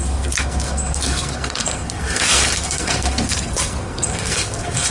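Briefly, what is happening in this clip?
A 12-volt cigarette-lighter plug being pushed and wiggled in its socket on a car battery.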